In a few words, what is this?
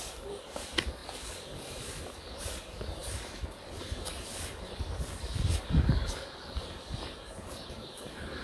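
bird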